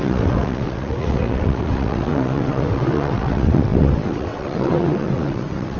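Rain and wet-street ambience with a loud, uneven low rumble, strongest about four seconds in.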